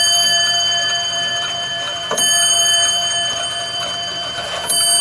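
Weight-driven wall clock striking its bell three times, about two and a half seconds apart, each stroke ringing on and slowly dying away: the clock striking three o'clock.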